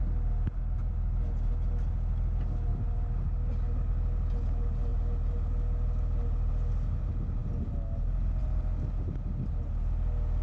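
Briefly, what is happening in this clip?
Volvo motor grader's diesel engine running steadily with a deep drone and a faint whine over it, as the machine grades gravel.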